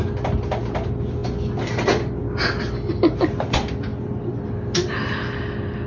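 Kitchen handling sounds: scattered clicks and knocks of things being picked up and set down on a counter, with a louder knock about four and a half seconds in followed by about a second of noise, over a steady low hum.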